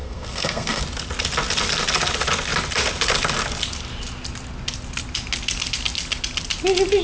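Quick, irregular clicks and light rattles from a hard-body swimbait and its hooks being handled, with a short hum near the end.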